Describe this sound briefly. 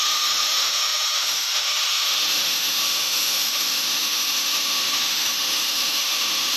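Angle grinder with an abrasive disc grinding rust off an iron axe head clamped in a vise.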